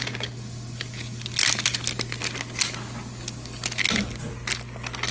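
Scattered clicks and rustles of toy trains being handled on wooden track, with a few sharper clacks, over a steady low hum.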